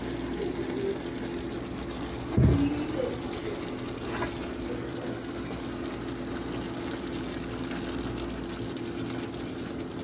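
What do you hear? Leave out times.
Butter simmering quietly around fish fillets in a frying pan, a faint steady bubbling with a low hum underneath.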